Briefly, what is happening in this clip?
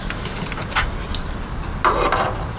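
Scattered clicks and scrapes of an AMD stock CPU cooler's metal retention clip and lever being worked onto the motherboard's plastic socket bracket.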